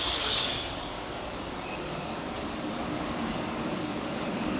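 Saitama Railway 2000 series subway train pulling into the platform: a loud hiss cuts off about a second in, leaving a steady low rumble as the train rolls slowly to a stop.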